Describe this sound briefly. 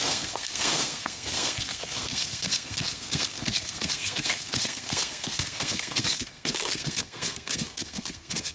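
Short-handled digging tools chopping and scraping into dry, crumbly earth, with clods breaking and soil falling in quick, irregular strokes.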